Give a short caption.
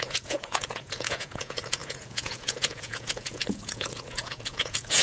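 Close-miked sound of a bare hand squeezing and mixing fried rice with curry gravy: a dense, continuous run of wet squishes and small crackles.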